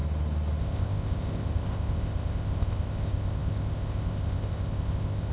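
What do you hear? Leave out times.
Light aircraft's piston engine and propeller droning steadily, heard from inside the cabin in flight: a deep, even hum with several steady tones above it.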